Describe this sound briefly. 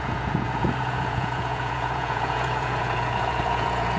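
Massey Ferguson tractor on crawler tracks running steadily under load while its rear rotary tiller churns dry soil, with a steady whine over the engine, growing louder as it comes closer.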